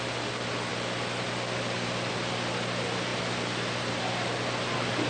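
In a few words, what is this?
recording hiss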